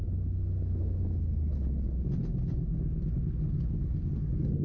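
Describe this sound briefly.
Polaris RZR Turbo S side-by-side's turbocharged twin-cylinder engine running as it is driven, its pitch rising and falling with the throttle over a steady low rumble.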